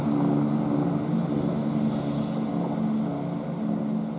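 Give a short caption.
Class 170 Turbostar diesel multiple unit's underfloor diesel engines running as the train moves along the platform, gradually fading.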